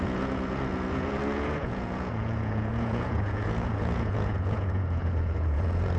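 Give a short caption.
A grass-track racing kart's Lifan four-stroke engine, heard up close from the kart, revving up and dropping back over and over as the driver accelerates out of corners and lifts for the next.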